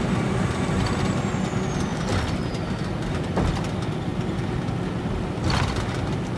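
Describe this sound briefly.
Cabin running sound of a Nissan Diesel Space Arrow RA coach's inline-six turbo diesel with torque-converter automatic.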